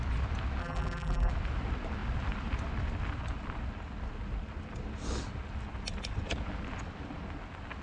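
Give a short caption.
Bicycle ride noise on a snowy road.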